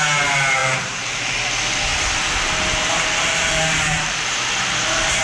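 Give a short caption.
Handheld grinder cutting into the steel body panel of a 1962 Chevrolet Impala. The motor's whine sags and climbs again and again as the disc bites into the metal and eases off.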